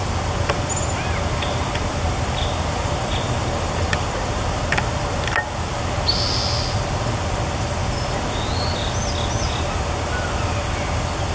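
Outdoor ambience: a steady low rumble with faint, scattered high chirps and short whistled calls of small birds. One sharp click about halfway through is the loudest sound.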